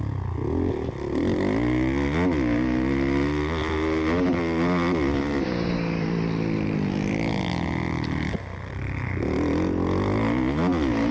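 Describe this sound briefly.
Motocross bike engine heard from the rider's chest-mounted camera, revving up and down continuously as the throttle opens and closes around a dirt track, dropping off sharply several times before picking up again.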